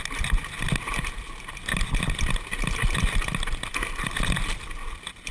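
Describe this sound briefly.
Mountain bike riding a bumpy dirt singletrack: frequent knocks and rattles of the bike and camera mount over rough ground, with continuous rolling noise.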